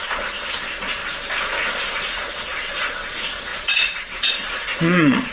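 Knife and fork scraping and clinking on a ceramic plate while eating, with two sharp clinks about three and a half seconds in. Near the end a short hummed 'mm', falling in pitch, from the eater as he chews.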